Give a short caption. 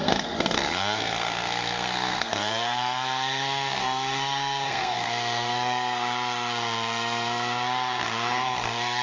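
Stihl MS070 two-stroke chainsaw cutting into a standing wadang tree trunk, its engine pitch dipping and recovering over and over as it cuts.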